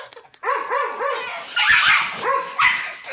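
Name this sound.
dog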